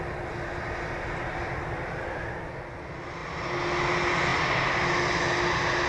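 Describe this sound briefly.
Boeing 787-8's GEnx-1B64 turbofan engines running at low power before takeoff: a steady jet rumble with a held whine.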